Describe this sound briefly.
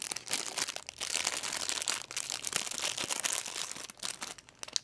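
Thin clear plastic bag crinkling as it is opened and a wax melt cube is pulled out.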